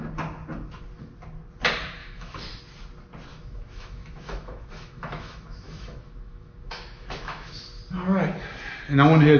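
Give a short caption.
Scattered metal clicks and knocks of hands and tools working on a coilover strut as its spring perch is adjusted up to take the slack out.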